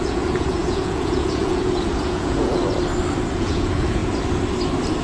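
Outdoor park ambience: small birds chirping now and then over a steady low rumble and a faint constant hum.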